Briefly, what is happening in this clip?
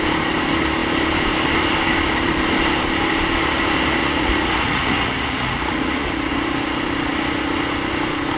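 Honda Big Red 250ES three-wheeler's single-cylinder four-stroke engine running at steady trail speed, its carburetor freshly rebuilt.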